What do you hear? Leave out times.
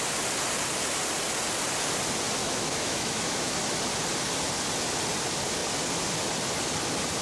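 Barton Creek in flood: floodwater rushing steadily through rapids and over the dam, a constant wash of whitewater noise.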